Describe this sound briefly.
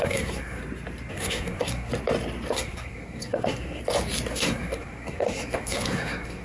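Stampin' Seal adhesive tape runner drawn in short strokes across a vellum panel: faint rasping scratches and clicks.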